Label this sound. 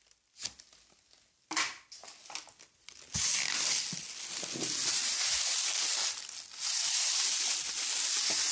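plastic bag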